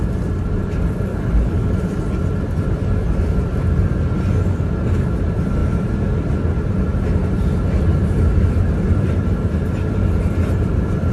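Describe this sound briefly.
Double-stack intermodal train's well cars rolling past, wheels rumbling steadily on the rails, heard from inside a car with the heater running.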